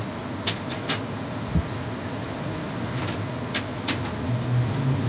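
A few light, sharp metallic clicks of steel wires being handled and laid against a steel plate, over a steady low background hum that swells near the end.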